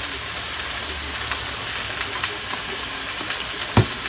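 Ground beef sizzling and crackling as it browns in a skillet, with two sharp knocks near the end.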